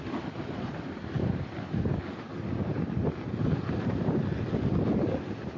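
Wind buffeting the microphone in uneven low gusts, as from speed on a toboggan run.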